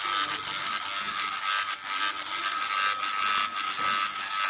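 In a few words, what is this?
hair clipper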